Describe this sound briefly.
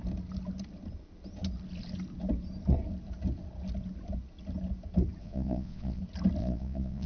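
Small boat engine running steadily at low speed, a steady hum, with scattered light knocks and clicks from the longline being handled over the side.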